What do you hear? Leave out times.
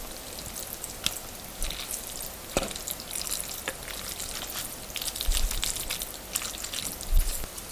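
Wet, crackly squelching of saucy spaghetti being stirred, tossed and twirled with a wooden fork on a plate, close to the microphone, with a few low knocks of the fork and plate.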